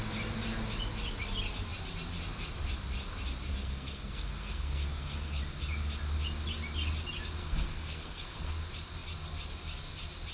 楊梅市富岡里, Taoyuan County - Abandoned factory
in theAbandoned factory, Birdsong sound, Cicadas sound, Traffic Sound, Far from the Trains traveling through
Taoyuan County, Taiwan